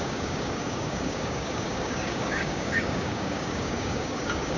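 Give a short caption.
Insects calling: a steady high-pitched buzz with repeated short pulsed trills, over a steady background hiss.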